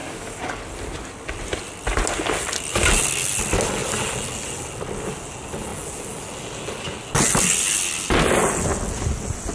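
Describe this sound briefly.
Transition mountain bike ridden hard on a loamy dirt trail: tyres crunching and skidding through soft soil, with sudden thuds and rattles from drops and landings.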